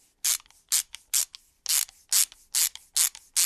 Socket spanner being used
metal, ratchet, socket, spanner, wrench